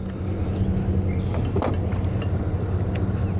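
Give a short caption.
Sharp knocks and rattles of a camera mount being handled on its pole.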